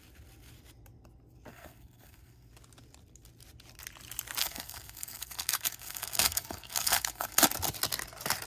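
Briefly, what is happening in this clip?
A 1992 Upper Deck football card pack being torn open.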